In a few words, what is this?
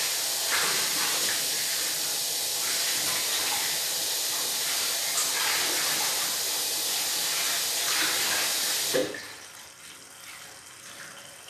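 water tap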